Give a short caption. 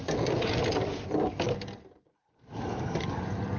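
Fishing reel cranking and the knocks of rod and hands as a crappie is brought aboard a small boat, over a steady mechanical hum.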